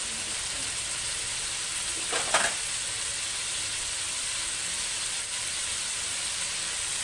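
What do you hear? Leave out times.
Ground spice paste sizzling in hot oil in a wok, a steady high hiss as it is sautéed until fragrant.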